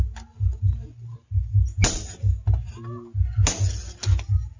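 Hammer blows on a handled top tool held against a red-hot axe blank on the anvil: three heavy metallic clanks about two seconds apart, each ringing high, with lighter taps between. A low, regular pulsing runs underneath.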